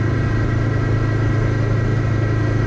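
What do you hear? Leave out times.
Honda CBF500 motorcycle's parallel-twin engine running steadily at cruising speed, with road and wind noise.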